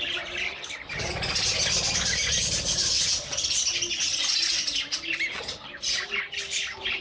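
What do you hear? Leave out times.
A flock of budgerigars chattering continuously, many birds chirping and squawking over one another in a dense, unbroken twitter.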